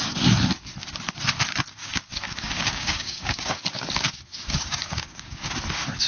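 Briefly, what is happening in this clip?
Cardboard box being handled and opened close to the microphone: irregular scrapes, knocks and rustles.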